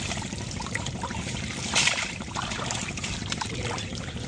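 Steady low rumble under the wet rustling of a fine-mesh fishing net being handled over a catch of small fish, with one louder rustle about one and a half seconds in.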